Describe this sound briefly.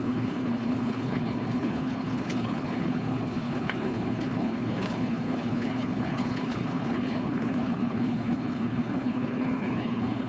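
Python pothole patching machine running steadily, its engine and hydraulics making a constant drone, with scattered cracks and crunches of asphalt and grit under the front-mounted patching head.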